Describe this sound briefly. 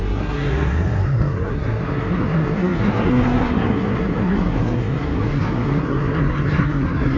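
Ski-Doo snowmobile engine running under way on a trail, its pitch rising and falling with the throttle.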